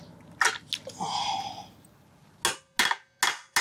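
Hammer blows peening on a seized, corroded bolt gripped in locking pliers on an outboard motor's lower unit, to shock it loose. Two light clicks come first, then four sharp metallic strikes about 0.4 s apart in the second half.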